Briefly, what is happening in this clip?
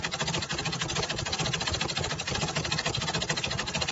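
Antique treadle sewing machine stitching fast and steadily while embroidering a satin-stitch rose.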